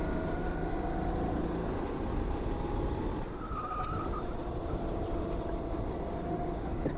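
Go-kart engine running under load through corners, recorded onboard, with a heavy rumble of wind on the microphone underneath. The engine note dips and rises a little with the throttle.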